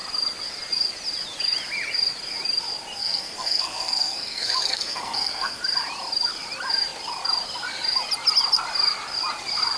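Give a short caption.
Bushveld ambience.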